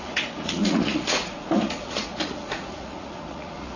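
Handling sounds as a cardboard box of rice is opened and handled: a few short knocks and rustles, the sharpest click just over a second in, then quieter.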